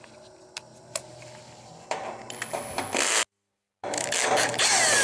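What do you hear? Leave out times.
Cordless drill/driver backing quarter-inch screws out of a condenser unit's sheet-metal side panel, in several short runs with the motor's pitch rising and falling, with sharp clicks between runs.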